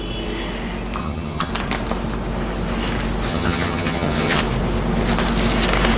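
Aspida Perseus knee-guard sleeve of stretchy fabric rustling and rubbing against the leg as it is pulled up over the knee, with light scuffing handling sounds, over a steady low hum.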